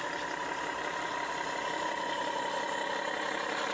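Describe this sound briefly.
Diesel truck engine sound, as played by a scale RC truck's sound unit, running steadily and revving up and down.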